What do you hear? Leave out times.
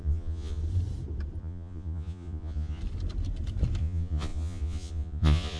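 Car moving slowly: a steady low engine and road rumble, with a few short knocks and clicks.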